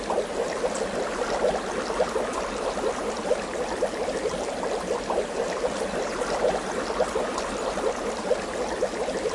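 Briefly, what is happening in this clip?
Bath water bubbling steadily, a continuous fizz of many tiny crackles and pops.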